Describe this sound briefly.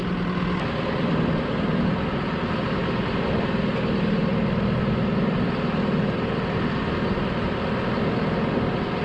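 John Deere loader tractor's diesel engine running.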